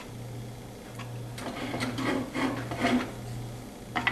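Wooden spoon stirring and scraping a stainless steel saucepan of hot sugar syrup, a quick run of scrapes and knocks about halfway through. Under it, a low hum cuts in and out.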